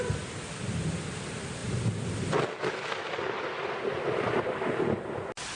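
Thunder rumbling through a heavy rainstorm, with a sudden sharper crack about two and a half seconds in.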